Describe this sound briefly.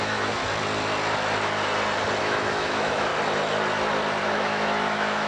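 Pneumatic air chisel cutting through the sheet-steel side panel of a van.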